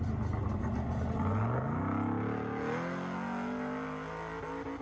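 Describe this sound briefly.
A competition 4x4 truck's engine revving hard, climbing and dropping in pitch several times.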